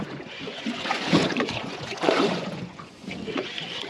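Water slapping and sloshing against the hull of a small aluminium boat, coming in irregular surges.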